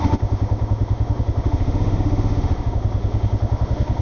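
Motorcycle engine running at low revs with a steady, rapid beat as the bike rolls slowly at walking pace.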